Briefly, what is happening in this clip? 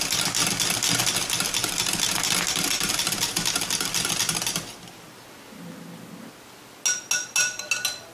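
Wire balloon whisk beating eggs and sugar in a glass bowl: rapid, regular clicking strokes of the wires against the glass, in two long spells with a short pause between them.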